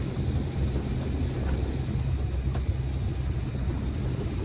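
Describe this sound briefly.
Truck engine and road noise heard from inside the cab while driving: a steady low rumble.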